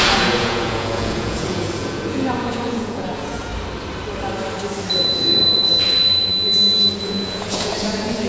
Nossa Senhora do Pópulo, Portugal - ESAD.CR - Entrada e Máquina de Café
Recorded with TASCAM DR-40